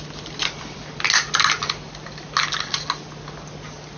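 Small plastic toy figures being handled: light plastic clicks and rattles in a few short clusters, the loudest just over a second in.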